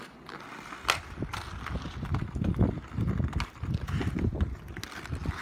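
Ice skates scraping and striding on an outdoor rink, with sharp clacks of hockey sticks hitting a puck, the loudest about half a second in. An uneven low rumble runs through the middle.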